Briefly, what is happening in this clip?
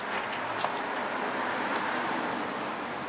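Steady city street traffic noise.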